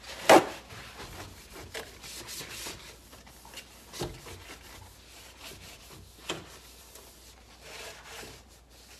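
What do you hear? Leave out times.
Cloth rubbing and wiping across a powder-dusted glass-ceramic electric stovetop in irregular strokes.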